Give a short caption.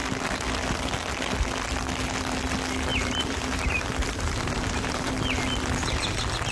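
Steady rain falling, with many separate drop hits, and a few short bird chirps now and then.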